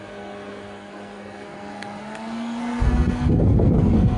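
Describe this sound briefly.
Airmade iFAN handheld fan running with a steady motor-and-blade hum.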